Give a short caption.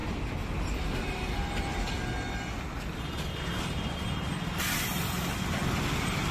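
Heavy highway traffic passing close by: truck engines rumbling and tyres rolling over a rough, patched road surface.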